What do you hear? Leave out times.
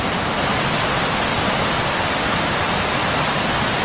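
White water of the River Dee rushing over rocky rapids, a steady, even roar.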